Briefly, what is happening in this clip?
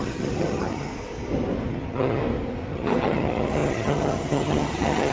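Red Meitetsu electric commuter train pulling out of the platform, its motors and wheels rumbling on the rails as it moves off.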